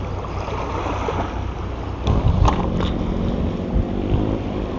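Steady outdoor noise of wind on the microphone and water along a rocky shore, with a few faint knocks about halfway through.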